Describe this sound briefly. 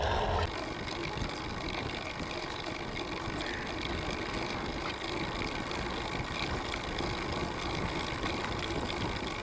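Steady rumbling wind-and-vibration noise on a handlebar-mounted camera's microphone while a road bike climbs.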